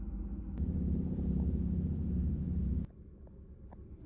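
Low rumble of a car's engine and road noise heard inside the cabin while driving. It grows louder a little under a second in and cuts off abruptly about three seconds in, leaving a quieter cabin hum.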